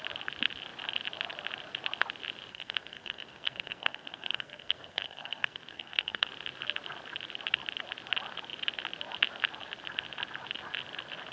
Pilveliai, Lithuania, toadpoles feeding
Hydrophone in the pond with toadpoles
Utenos apskritis, Lietuva, 5 June 2021